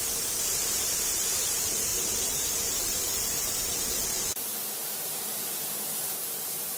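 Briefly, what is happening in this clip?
Paint spray gun on an industrial painting robot's arm hissing steadily as it sprays paint onto an electric motor, with a faint steady hum underneath.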